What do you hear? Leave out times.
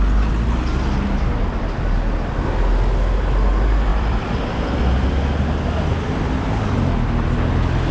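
Street traffic: car engines running close by, a steady low rumble under the general noise of a busy city street.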